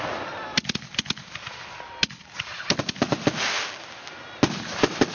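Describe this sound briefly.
Consumer 10-shot fireworks cake firing: a string of sharp bangs as its shots go off and burst overhead.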